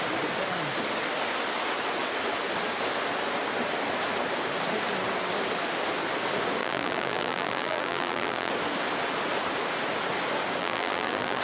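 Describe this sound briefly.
Floodwater rushing steadily through a breach in a noncohesive earthen dam as the overtopping lake drains, a continuous loud roar of moving water with no breaks.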